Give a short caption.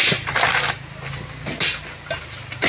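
Oil palm fruit bunches being tossed one after another into a hanging wire weighing basket, each landing with a sharp crunching thump, a dozen or so at irregular intervals.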